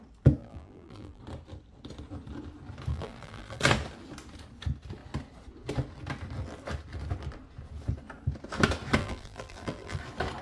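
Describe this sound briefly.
Clear plastic shrink wrap crinkling and tearing as it is pulled off a small cardboard watch box, in irregular crackles. A few sharp knocks come as the box is handled.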